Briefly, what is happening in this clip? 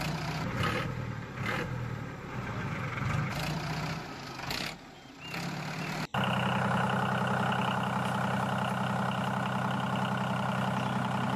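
Diesel tractor engine running, its pitch wavering up and down as it revs.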